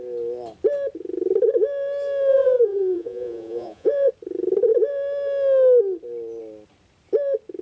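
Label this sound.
dove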